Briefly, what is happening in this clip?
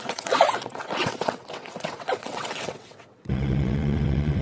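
A soft insulated lunch bag being handled and zipped shut, with short rasping and scuffing noises.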